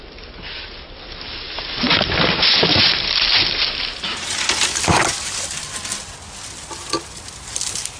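Dry leaf litter and twigs rustling and crunching as a person moves about and handles a branch, with one louder knock about five seconds in.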